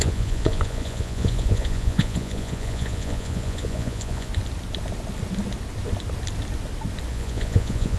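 Underwater reef ambience picked up by a camera's microphone below the surface: a steady low rumble of moving water with scattered faint clicks and crackles.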